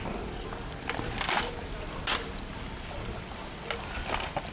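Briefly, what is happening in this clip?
About a dozen short, sharp knocks and clicks at irregular intervals.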